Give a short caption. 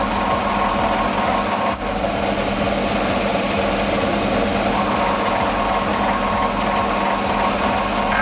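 Benchtop milling machine running, its face mill cutting across the top of a metal workpiece held in a vise. It makes a steady motor and gear whine whose tones change a few times as the cut goes on.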